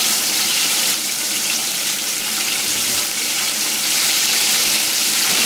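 Flour-coated chicken wings deep-frying in a pot of hot oil: a steady, loud sizzling hiss of bubbling oil.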